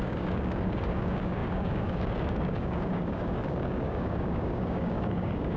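Jet ski engine running at a steady speed under way, a constant low drone mixed with wind buffeting the microphone.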